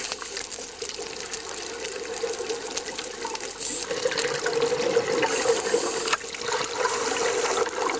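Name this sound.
scuba bubbles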